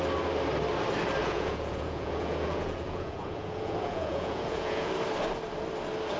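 Interior ride noise of a 2008 Orion VII CNG transit bus under way: its inline-six Cummins ISL-G natural-gas engine and ZF transmission are running, with road noise. The low engine drone eases off about three and a half seconds in, and a whine dips in pitch at about the same time.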